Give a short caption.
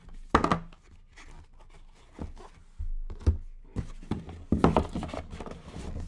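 Packaging of a trading card box being torn and crinkled as the box is opened, in several rustling bursts with sharp clicks and taps of the box and plastic top-loaders being handled.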